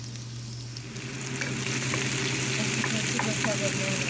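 Sliced onion sizzling in hot oil in a nonstick frying pan, the sizzle growing louder about a second in, with the scrapes and taps of a spatula stirring it, over a steady low hum.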